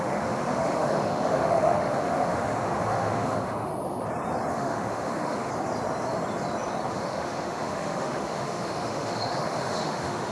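Steady outdoor ambient noise, an even low rush with no distinct source, with faint high bird chirps in the second half.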